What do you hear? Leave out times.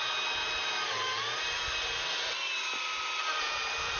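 STIHL MSA 161 T battery top-handle chainsaw, its brushless motor running with a steady high whine while it saws through a wooden beam.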